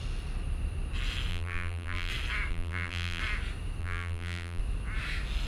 in the Park, Sony PCM D50 + Soundman OKM II